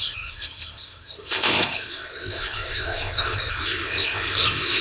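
Caged spotted dove flapping its wings in a short burst about one and a half seconds in, amid faint high chirps of small birds. After it, a low rustling noise builds toward the end.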